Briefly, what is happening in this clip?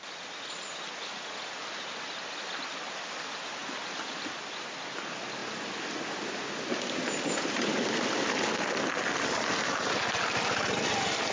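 Papery birch bark torn from a trunk by gloved hands, crackling and snapping in short bursts.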